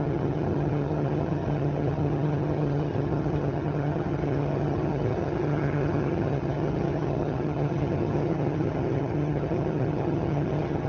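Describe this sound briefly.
Boeing 737-800's CFM56-7B turbofan engines running steadily at ground idle.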